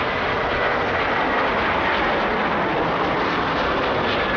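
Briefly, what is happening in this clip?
Boeing 737-800 jet engines through a touch-and-go: a steady roar.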